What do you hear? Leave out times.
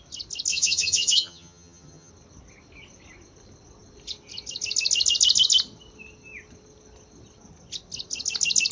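A prinia singing.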